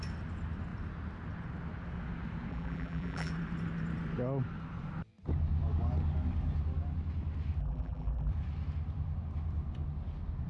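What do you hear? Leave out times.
Discs striking the metal chains of a disc golf basket.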